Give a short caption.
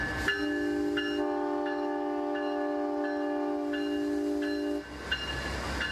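A diesel locomotive's multi-note air horn sounds four blasts in the grade-crossing pattern, long, long, short, long, the last one the longest, as a train approaches and passes. A steady rumble of engine and wheels on rail runs underneath, and a bell dings regularly throughout.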